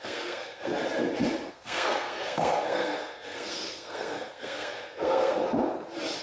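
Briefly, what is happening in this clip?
A man breathing hard from exertion during bodyweight squats.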